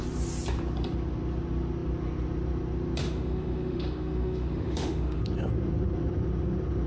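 Steady electrical hum of household appliances running on generator power, with a few sharp clicks of switches or buttons being pressed.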